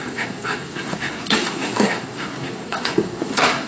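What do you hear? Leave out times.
Welsh corgi puppy panting as it play-wrestles a ferret on a blanket.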